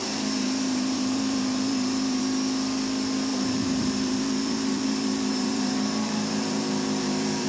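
Pressure washer running with a steady hum from its motor and pump, under the hiss of its water jet spraying a van's bodywork: the final rinse of a car wash.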